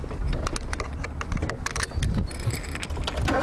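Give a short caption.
LPG forklift engine running and revving as the forklift drives off.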